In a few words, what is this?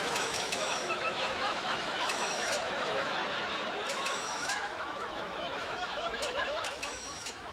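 audience laughter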